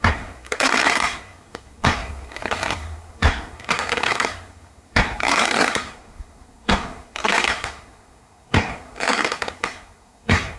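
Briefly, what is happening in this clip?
Fireworks firing one shot after another.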